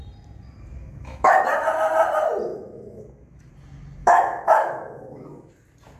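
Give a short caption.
A small white nursing mother dog barking.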